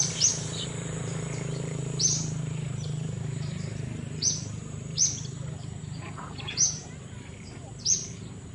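Short, high bird chirps, about eight of them spaced a second or two apart, over a steady high-pitched whine and a low hum.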